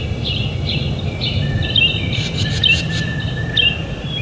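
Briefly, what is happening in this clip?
Birds chirping and calling, with many short notes repeated in quick series throughout. A faint steady low hum sits underneath for much of the time.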